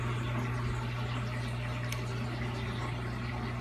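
Steady running-water sound with a constant low hum from a running saltwater reef aquarium and its circulation.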